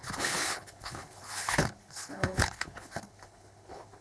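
Handling noise from a freshly glued paper book block: a short rustle as the block is turned in the hands, then a light knock about two seconds in as it is moved.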